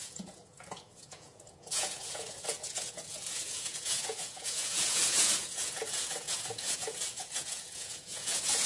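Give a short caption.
Kitchen scissors snipping dried shredded squid.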